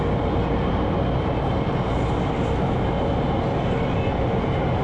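Nanchang Metro Line 2 train running at speed, heard from inside the passenger carriage: a steady rumble of wheels on rail with a faint steady whine above it.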